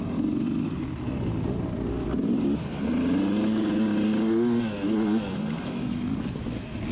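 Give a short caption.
Sherco 300 enduro motorcycle engine heard up close from on board, revving up and down over and over as the throttle is opened and shut, with a constant rushing noise underneath.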